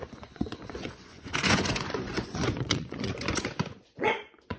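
Plastic bag of dry puppy food crinkling and rustling as it is handled and lifted out of a tote bag, busier and louder from about one and a half seconds in.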